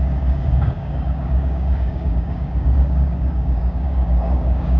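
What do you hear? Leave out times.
Diesel freight locomotives, a CN SD70M-2 leading, running steadily with a deep engine rumble and a steady whine.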